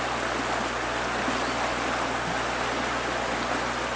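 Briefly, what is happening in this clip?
Steady outdoor rushing noise that switches abruptly in loudness several times.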